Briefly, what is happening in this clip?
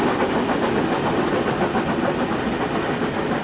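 A long train of passenger coaches rolling past.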